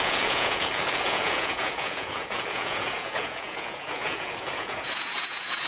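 A shower of small beads from a burst balloon pattering and bouncing on a tabletop: a dense patter of tiny hits that starts loud and slowly thins out, growing louder again near the end.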